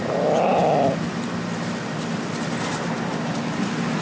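A small dog growling in play: one rough growl, rising and falling in pitch, lasting about a second near the start.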